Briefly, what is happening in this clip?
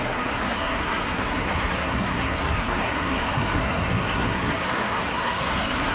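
Jet engines of an Airbus A340-500 (four Rolls-Royce Trent 500s) climbing away after take-off.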